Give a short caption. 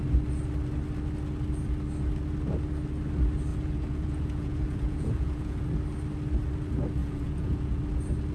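Inside a pickup truck's cab while driving slowly on a muddy road.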